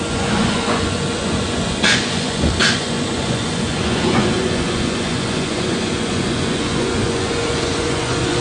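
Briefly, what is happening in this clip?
Large 3D printer running a print.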